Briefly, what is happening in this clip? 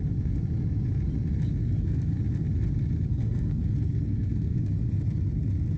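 Steady, loud low rumble inside an airliner cabin during the takeoff roll: the jet engines at takeoff power and the wheels running on the runway.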